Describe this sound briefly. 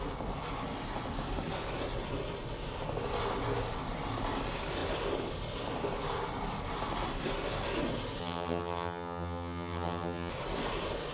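Wooden planchette sliding across a wooden Ouija board, a continuous rubbing scrape whose strength shifts as it moves, over a low steady hum.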